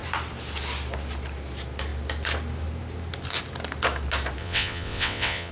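Pages of a hardcover picture book being turned and handled: soft paper rustles and light clicks scattered through, over a low steady hum.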